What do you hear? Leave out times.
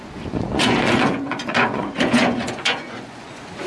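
Metal clanks and clicks from the sheet-metal engine hood of a CAT excavator being unlatched, swung up and propped open on its prop rod, with knocks of handling on the metal cover.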